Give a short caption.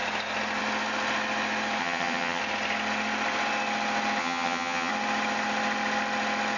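Vintage road roller's engine idling steadily.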